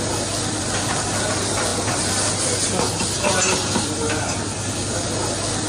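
Food sizzling in a frying pan over a gas burner while flames flare up from the pan: a steady hiss.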